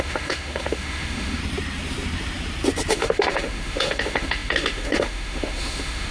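Thin plastic bottle crackling and clicking as a knife cuts and presses into it: a single click early, then a quick run of sharp crackles between about two and a half and four and a half seconds in.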